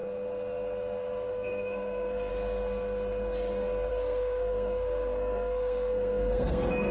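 Blackstone EVL 12 vertical log splitter running empty: its 3000 W single-phase electric motor and hydraulic pump give a steady hum as the ram drives the wedge down. A brief low rattle comes near the end.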